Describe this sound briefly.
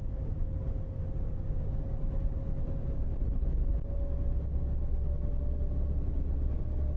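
Semi truck running at highway speed, heard from inside the cab: a steady, loud drone of diesel engine and road noise with a faint whining tone that slowly rises in pitch.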